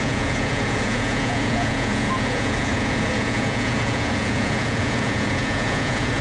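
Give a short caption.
John Deere tractor's diesel engine heard from inside the cab while driving.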